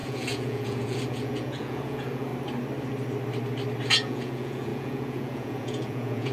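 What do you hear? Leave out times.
Metal pots and pressure cookers clinking and knocking now and then as they are handled on a workbench, over a steady low hum.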